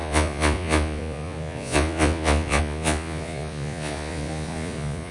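Meat cleaver chopping fried chicken in a metal tray: a run of sharp chops at about four a second, a short pause, a second run of about five chops, then one last chop about three and a half seconds in.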